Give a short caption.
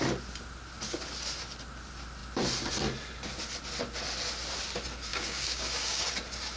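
Cardboard model kit boxes being moved about and set down on a table: rustling and sliding, with a few sharp knocks as the boxes are put down.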